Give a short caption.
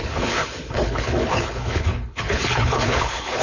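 A flat cardboard mailer box and its protective paper sheet being handled: irregular paper rustling and cardboard scraping and flexing.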